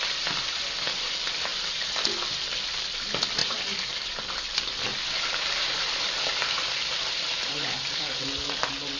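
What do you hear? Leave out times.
Chicken pieces frying in hot oil in a pan.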